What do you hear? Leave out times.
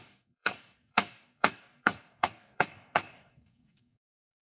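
Hatchet used as a hammer, striking the wooden poles and slats of a door frame.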